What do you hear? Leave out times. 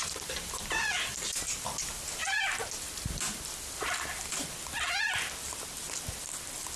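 Newborn miniature pinscher puppy crying in thin, wavering, mewing squeals.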